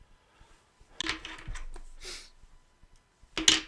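Hand handling noises at a fly-tying bench, consistent with stripping fluff fibres off a grizzly hackle feather. After a quiet first second come a few short rustles and scrapes, and a brief, sharper scrape near the end is the loudest.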